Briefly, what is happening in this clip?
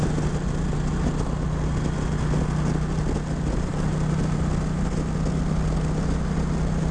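Indian Challenger's liquid-cooled V-twin engine running at a steady cruise, heard from the rider's seat.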